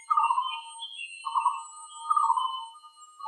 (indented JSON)
{
  "title": "bird in NCTU, playaround soundscape - Strange bird in NCTU Campus, playaround soundscape",
  "description": "This piece is my first practice in the Soundscape course conducted by sound artist Liu, Pei-wen in Playaround workshop, 2008.",
  "latitude": "24.79",
  "longitude": "121.00",
  "altitude": "87",
  "timezone": "GMT+1"
}